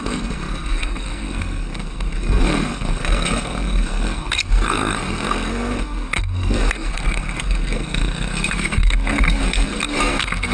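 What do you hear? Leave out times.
KTM two-stroke enduro dirt bike engine running on a trail ride, its revs rising and falling with the throttle. A constant low rumble of wind on the helmet microphone runs under it, and there are a few sharp knocks from the bike hitting rough ground.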